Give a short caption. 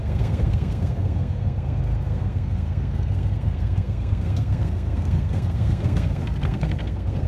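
Vehicle driving fast over rough, unpaved grassland: a steady low rumble of engine and tyres, with a few brief rattles and bumps.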